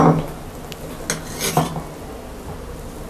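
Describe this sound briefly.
Kitchen utensils knocking and scraping against dishes as biryani is served out.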